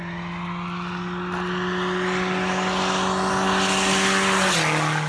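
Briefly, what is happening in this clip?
A car comes toward the listener down the highway with a steady engine note that grows louder.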